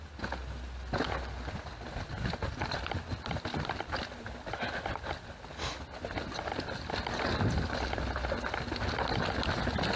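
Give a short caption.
Mountain bike rolling over a forest dirt trail.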